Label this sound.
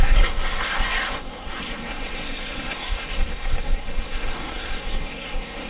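frying food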